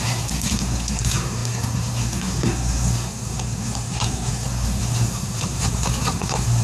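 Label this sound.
screwdriver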